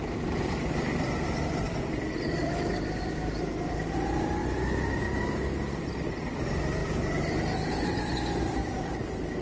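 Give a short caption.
Go-kart engine being driven around a track, its pitch rising and falling as it revs up and backs off.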